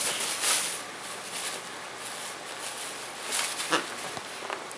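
A corgi tussling with a plush toy while standing on a loose paper sheet: uneven rustling and crinkling of the paper, with a short sharper sound about four seconds in.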